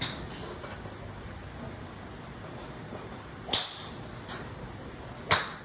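Golf balls struck by wood-type clubs: a sharp crack about three and a half seconds in and two more in quick succession near the end, with smaller clicks between them.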